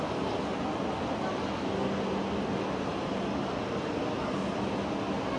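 Steady hum and rumble of a shinkansen station platform, with a constant low tone under it and faint voices of waiting passengers.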